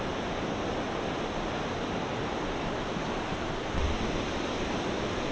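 Steady rushing roar of a waterfall's churning water, with no engine tone in it. A single low bump comes about three and a half seconds in.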